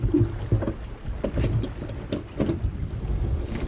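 Water rushing and slapping along the hull of a small keelboat sailing in chop, with wind rumbling on the microphone. Irregular splashes and knocks come through the first three seconds.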